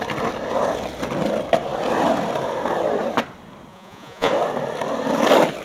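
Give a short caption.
Skateboard wheels rolling and carving across a concrete bowl: a continuous gritty rumble that swells and fades as the board rides up and down the walls. It is broken by sharp clacks and knocks of the board several times.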